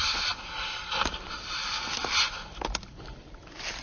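Footsteps crunching and rustling through dry fallen leaves on a slope, uneven in rhythm, with a few sharp clicks mixed in.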